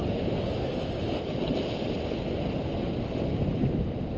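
Steady wind rumbling on the microphone over the wash of ocean waves breaking against jetty rocks.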